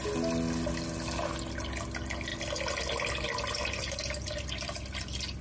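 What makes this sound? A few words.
water pouring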